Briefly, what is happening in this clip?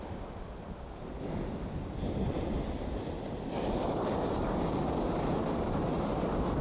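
Sea surf washing on the shore, mixed with wind buffeting the microphone.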